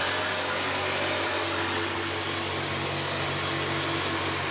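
Electric power saw running steadily with a constant motor hum; a higher hiss drops away right at the start.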